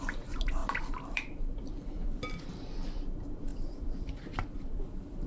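Scattered light clicks, taps and soft squishes of potato slices being laid into the bottom of a pot with a little oil and water, over a steady low hum.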